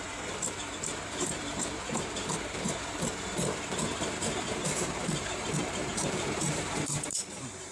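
Large steel tailor's shears snipping through layers of shirt fabric: a steady run of short snips, about two to three a second, with two louder snips near the end before they stop.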